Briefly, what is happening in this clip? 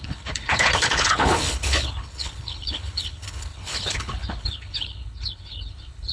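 Hammer blows on wooden boards.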